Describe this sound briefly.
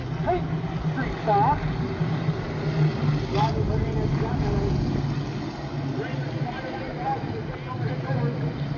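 A pack of street stock race cars running together on the oval, a steady engine drone, with a public-address announcer talking over it.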